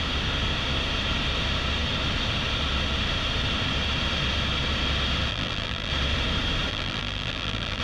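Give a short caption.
Airbus AS350 (H125) helicopter's single turbine engine and main rotor running steadily in flight, heard from inside the cabin: a steady high whine over a constant low drone.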